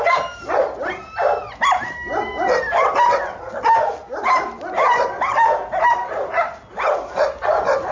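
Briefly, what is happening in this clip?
Dogs barking over one another without a break, with high yips and whines mixed in among the barks now and then.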